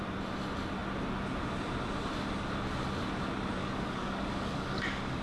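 Steady background hum with a hiss over it, and a couple of faint clicks near the end.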